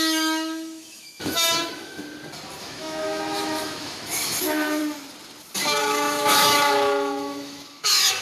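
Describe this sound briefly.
Train horns from a series of electric commuter trains, one clip after another: many blasts, some long and steady, some short toots, some sounding two notes together. Wheels clattering on the rails run under the horns in the later part.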